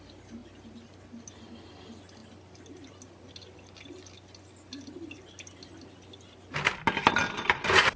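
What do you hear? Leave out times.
Brewed coffee dripping faintly through a ceramic pour-over dripper into a glass carafe.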